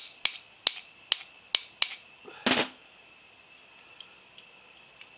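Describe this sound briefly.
Small hammer tapping out a worn pivot pin from a collet closer's locking dog.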